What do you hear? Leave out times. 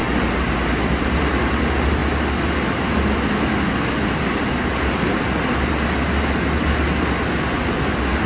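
Steady hiss of rain, with a low steady hum beneath it.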